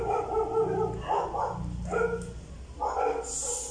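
A dog vocalising: about four drawn-out calls, the first about a second long.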